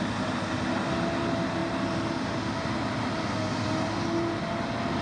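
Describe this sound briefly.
Excavator's diesel engine running steadily under work, with a whine whose pitch shifts slightly now and then.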